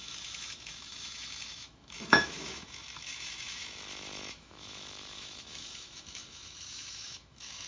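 Small GWS hobby servo sweeping the radar's ultrasonic sensor back and forth, a fine ratcheting whir of its gear train that breaks off briefly about every three seconds. A single sharp click about two seconds in.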